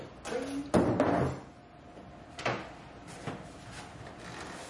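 Stiff white packaging inserts being pulled off an iMac and handled: a few knocks and scrapes, the loudest about a second in and another sharp knock a little before the end.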